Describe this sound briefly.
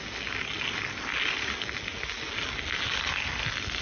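Mountain bike on zip-on studded tire skins rolling across lake ice: a steady rolling noise with scattered sharp clicks.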